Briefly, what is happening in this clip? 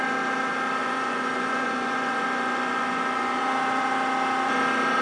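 Metal lathe friction welding two Inconel bars, one spinning hard against the other: a steady whine with many tones from the lathe and the rubbing metal.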